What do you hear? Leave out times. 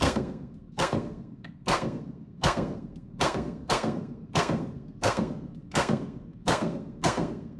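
A 9mm Glock 17 pistol fired about thirty times, emptying a 30-round ETS magazine without a stoppage.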